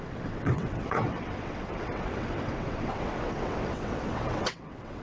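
Several sharp, short clicks scattered over a steady low hiss, the loudest near the end.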